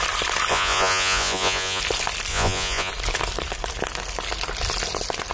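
Battered chicken feet deep-frying in hot oil in an iron kadai: a steady sizzle with many quick pops and crackles.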